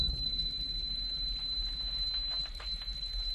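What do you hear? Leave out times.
Eerie horror-film soundtrack of the cursed videotape sequence, with a low rumbling drone underneath.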